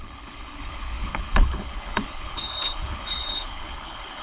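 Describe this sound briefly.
Motorcycle moving slowly, heard from its onboard camera.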